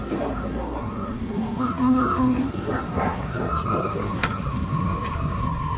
Metro Center Station DC
Flute player, metro train, commuter crowds
Washington, DC, USA, 16 September 2010, ~17:00